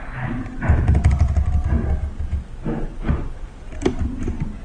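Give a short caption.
Computer keyboard keys pressed one at a time: a few faint, irregular clicks while text is deleted and retyped.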